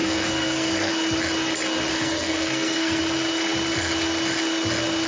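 Electric hand mixer running at a steady speed, its beaters whisking egg whites in a glass bowl, with one constant motor hum throughout; the whites are being whipped to stiff peaks.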